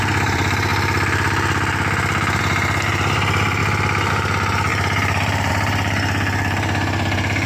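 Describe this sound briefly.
Walk-behind power tiller's small engine running steadily under load as its rotary tines churn dry, clumpy soil.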